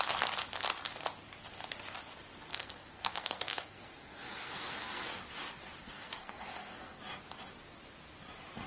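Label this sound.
plastic wrapping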